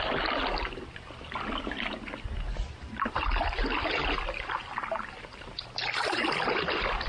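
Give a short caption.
Stand-up paddle strokes in river water.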